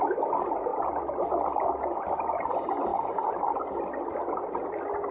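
Underwater bubbling and gurgling of water, steady throughout and fading out near the end.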